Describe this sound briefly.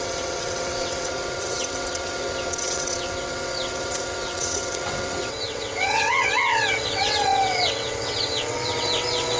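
Small electric motor of a miniature rice cleaning machine running with a steady whine through its pulley and belt drive.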